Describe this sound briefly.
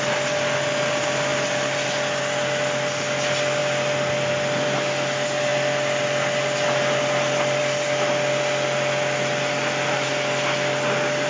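Biosafe Powermax Army Style electric high-pressure cleaner running steadily on a pressure test, its motor and pump humming under the hiss of the water jet spraying onto paving and into a plastic bucket.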